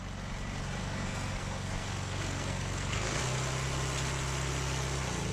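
Honda portable inverter generator running steadily at close range; about two and a half seconds in its engine speeds up, then settles back down near the end.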